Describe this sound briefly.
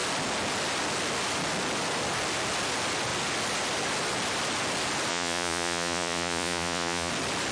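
Loud, steady rush of wind and road noise hitting a phone microphone moving at highway speed, with no engine note standing out.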